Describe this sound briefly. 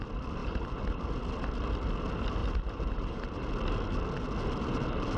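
Steady wind and road rush from a road bike ridden at speed, with strong low rumble.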